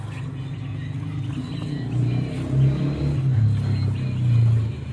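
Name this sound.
buffalo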